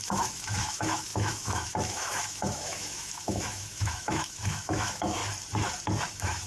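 Wooden spatula stirring and scraping chopped walnuts and red pepper powder around a nonstick frying pan, about two to three strokes a second, over the steady sizzle of the nuts frying in hot oil and butter.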